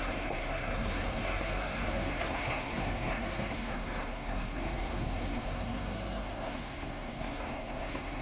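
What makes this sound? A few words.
vehicle engine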